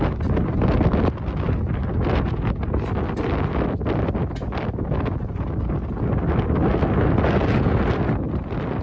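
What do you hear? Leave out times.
Strong wind gusting across the microphone.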